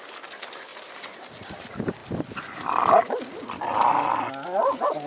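Kai Ken puppies playing: a couple of loud yaps about two and a half and three and a half seconds in, then a wavering, bending whine near the end.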